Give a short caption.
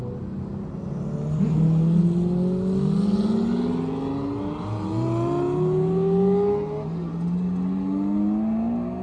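Supercar engines accelerating hard one after another, each rising in pitch through several upshifts, starting with a Lamborghini Murciélago's V12. Near the two-thirds mark the sound changes abruptly to another car pulling away, with a short run of stepped beeping tones over it.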